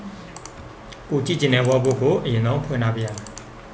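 A few computer mouse clicks while navigating folders: faint single clicks near the start and again near the end. A voice speaks through the middle and is louder than the clicks.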